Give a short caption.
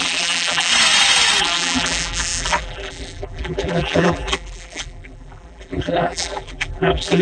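Tamiya Comical Avante RC buggy's stock electric motor and four-wheel-drive gearbox revving with the wheels spinning free in the air.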